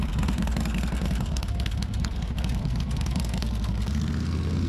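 A car engine running close and loud, a low, rapidly pulsing rumble. About four seconds in it gives way to a steadier, deeper hum.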